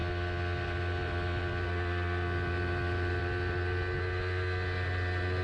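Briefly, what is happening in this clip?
Kawasaki Ninja motorcycle engine running steadily under way.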